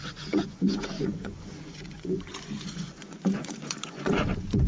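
Scattered clicks and knocks of a fishing reel being wound and tackle handled as a small bait fish is reeled up to a kayak, with a heavier low thump near the end.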